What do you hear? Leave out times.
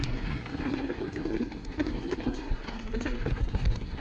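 Mountain bike riding fast down a rocky gravel trail: tyres crunching over loose stones and the bike rattling and knocking over bumps, with wind rushing over the microphone.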